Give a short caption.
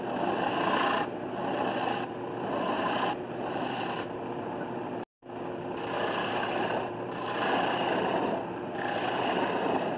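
Bowl gouge cutting into spinning spalted maple on a 1981 Delta lathe.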